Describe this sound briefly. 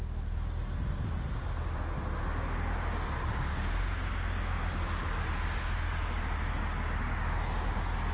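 Volvo motor grader's diesel engine running steadily with a low drone, with the hiss and crunch of gravel being pushed and spread by the blade.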